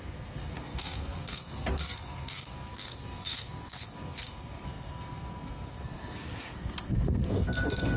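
Clicking of a wrench working loose the top Allen-head plug on the lower unit of a 1978 Evinrude 85 HP outboard, about nine sharp clicks at roughly two a second. A louder low rumble starts near the end.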